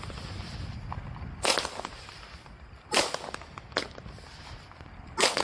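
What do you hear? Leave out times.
Brothers Pyrotechnics 'Magic Carpet' 200-gram consumer firework cake firing.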